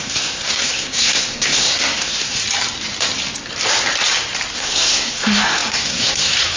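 Crinkling and rustling of a fruit roll-up's wrapper and paper backing being handled and peeled, a run of irregular small crackles.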